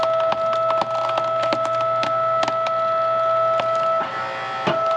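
Hydraulic log splitter forcing a log apart: repeated sharp cracks and splintering of the wood over the steady whine of the splitter's pump, which drops out about four seconds in.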